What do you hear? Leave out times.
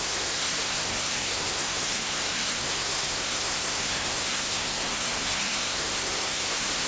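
Loud, steady static hiss, an even white noise with nothing else audible.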